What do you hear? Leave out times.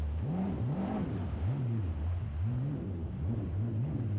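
Yamaha VX Cruiser jet ski engine running under load while towing a boat through chop. Its pitch rises and falls again and again as the revs change, with water splashing and wind on the microphone.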